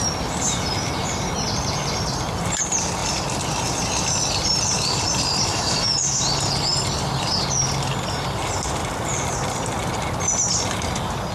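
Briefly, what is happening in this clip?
Wild birds singing and chirping, many short high calls over a steady rushing outdoor background.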